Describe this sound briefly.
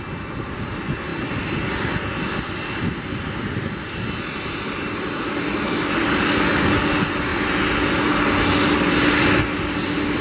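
Boeing 767 freighter's jet engines running at idle as the aircraft is pushed back by a tug: a steady whine over a broad rushing noise.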